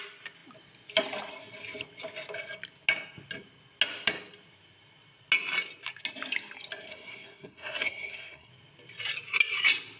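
Metal ladle clinking and scraping against the side of a metal cooking pot while stirring a thin, simmering beef trotter curry, with irregular knocks throughout and the liquid stirred around.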